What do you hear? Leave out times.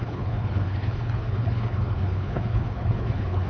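Diesel freight train approaching, its GE locomotives (a CW44AC leading an ES44AH) giving a steady low engine rumble.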